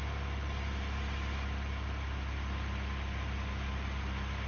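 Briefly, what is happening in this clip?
Single-engine Piper Arrow heard from inside the cockpit, its engine running steadily on final approach.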